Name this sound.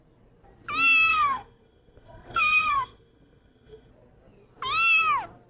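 cat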